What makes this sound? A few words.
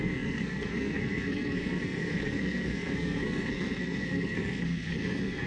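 motorcycle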